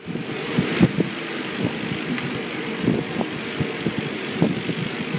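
Laser cutting machine working on a wooden board: a steady hiss of air and fan noise, with the laser head's drive motors whirring in short changing tones and irregular clicks as the head moves.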